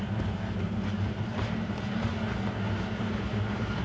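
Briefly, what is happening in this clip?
Racing hydroplanes' two-stroke outboard engines running at a steady, moderate drone as the boats cruise past after the finish, with little change in pitch.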